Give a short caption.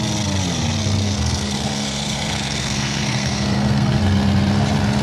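Small petrol engine running steadily.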